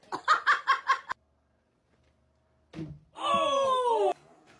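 A person laughing in quick bursts, twice, with a long vocal sound falling in pitch between.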